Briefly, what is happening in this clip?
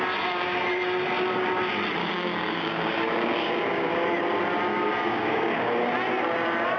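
Several race car engines running laps on a short oval track. The pitch of each rises and falls as the cars go around, and the sound is loud and continuous.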